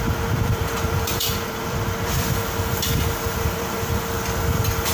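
Metal spatula stirring vegetables in a wok, scraping the pan with a few sharp clinks against the metal, over a steady low hum.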